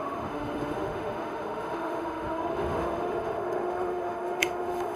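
Electric bike cruising at steady speed: the RadMini's geared rear hub motor gives a steady whine over wind and tyre noise. A single light click comes near the end.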